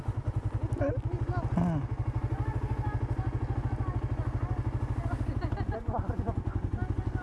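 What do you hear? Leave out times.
Suzuki GSX-R150 single-cylinder four-stroke motorcycle engine idling with a steady, rapid low pulse.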